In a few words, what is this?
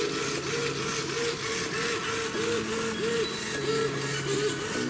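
massager motor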